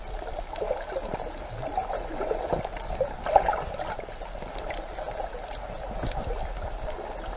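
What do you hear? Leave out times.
Muffled underwater water noise picked up by a camera while snorkelling over a reef: a steady dull wash with scattered small clicks and crackles throughout.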